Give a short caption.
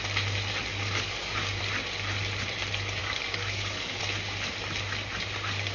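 Diced potatoes, carrots and onions sizzling in oil in a steel pot, a steady frying hiss.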